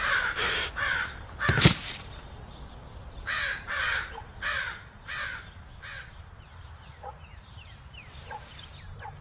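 Crows cawing, about five harsh caws in a row around the middle, after a single loud thump about one and a half seconds in. Faint, quick, high chirps of small birds follow near the end.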